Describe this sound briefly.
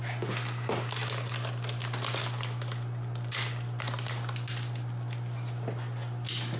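Plastic parts bag crinkling as it is handled, with a few sharper clicks, over a steady low hum.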